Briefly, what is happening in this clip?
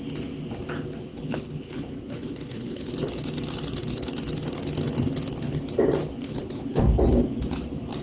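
Water-activated robot fish toys swimming in a plastic tub: a faint, rapid, irregular clicking and whirr from their tail motors.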